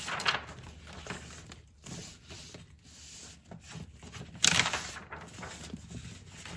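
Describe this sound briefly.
Sound-deadening sheet being cut and fitted by hand to a car's bare inner door panel: scissor snips, tearing and rustling as the sheet is handled and pressed onto the metal, with scattered light knocks.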